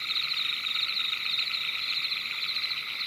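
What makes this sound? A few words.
animal chorus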